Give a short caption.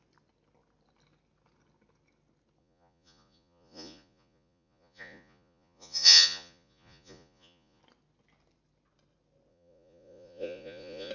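Close-miked eating sounds of potato vareniki with sour cream: sparse wet chewing and lip smacks with long quiet gaps, and a few clicks of a utensil against the bowl.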